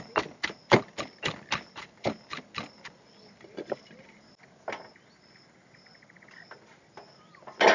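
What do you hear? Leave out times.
Stone pestle pounding wild flowers in a stone mortar.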